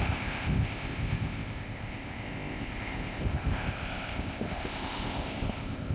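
Small waves breaking and washing on a sandy beach, with wind buffeting the microphone as a steady low rumble.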